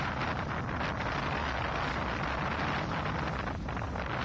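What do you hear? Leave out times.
Wind rushing over the microphone of a snowboarder's camera, mixed with the snowboard scraping over groomed piste snow as it carves downhill. The noise is loud and continuous, swelling and easing with the turns.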